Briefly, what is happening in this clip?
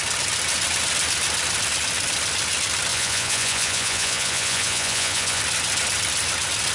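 Bristol Hercules fourteen-cylinder, double-row sleeve-valve radial engine running steadily on a test stand, its propeller turning.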